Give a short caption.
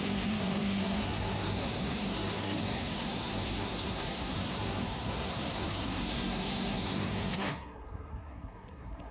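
AVA of Norway P80 electric pressure washer running with a steady motor hum, fed from a water butt, its lance jet hissing on a car's bodywork as it rinses off snow foam.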